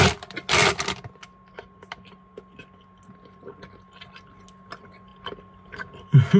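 A person chewing a chewy Airheads taffy candy close to the microphone: scattered small wet mouth clicks, after two loud noisy bursts about half a second apart near the start. A short voiced hum comes near the end.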